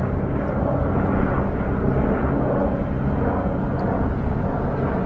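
Steady low rumble with a faint hum underneath, background noise that holds even throughout.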